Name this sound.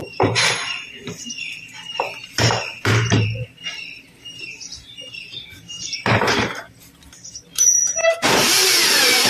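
cordless drill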